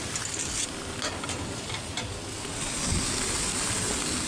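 Pork ribs sizzling on a barbecue grill: a steady hiss, with a few sharp clicks in the first two seconds and a brief low thump about three seconds in.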